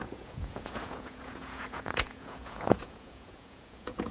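A few faint clicks and taps as a wall receptacle and its copper wires are handled and fastened at the electrical box. The clearest clicks come about two and three seconds in.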